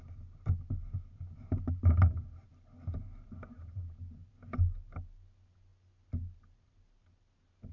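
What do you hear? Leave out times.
Irregular thumps and knocks on a plastic fishing kayak as a large striped bass is lifted and handled aboard.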